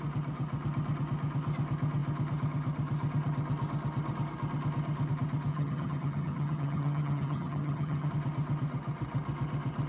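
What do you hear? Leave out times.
Carbureted two-wheeler engine idling steadily with an even, fast pulse.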